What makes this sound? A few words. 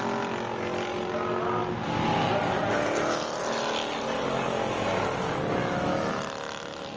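race car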